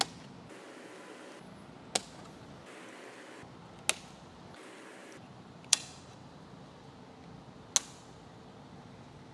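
Sharp plastic clicks, five of them about two seconds apart, as trim pieces are pressed into place on a plastic bumper cover, over a low steady background hum.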